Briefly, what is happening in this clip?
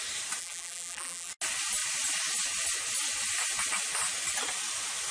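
Food sizzling hard in a hot wok.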